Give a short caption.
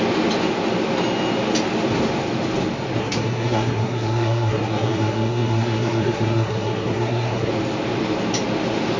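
A Lyon tramway car running, heard from inside at the front: a steady hum and rolling noise.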